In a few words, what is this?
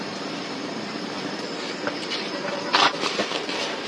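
footsteps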